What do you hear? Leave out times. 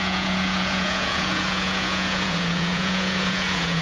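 Jeep Cherokee XJ's 4.0-litre inline-six engine revving up and down as it drives through deep mud, over a steady rush of spinning tyres churning mud and water.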